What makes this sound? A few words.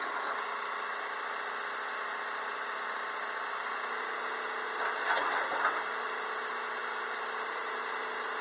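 excavator engine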